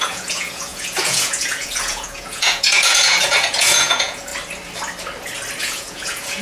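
Washing up at a kitchen sink: a metal spoon clinking against a china bowl and dishes knocking in a plastic basin. About two and a half seconds in, a loud rush of splashing water lasts a second or so.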